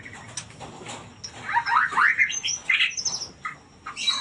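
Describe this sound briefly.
White-rumped shamas calling: harsh chattering squawks mixed with short whistled notes, among them a high falling whistle.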